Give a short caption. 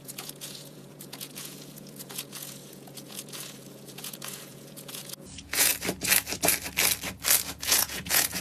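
Slime and squishy-toy handling noises.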